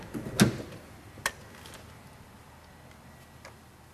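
Car rear door being unlatched and opened: a sharp latch click, then two lighter clicks and knocks within the first second and a half, followed by faint room tone.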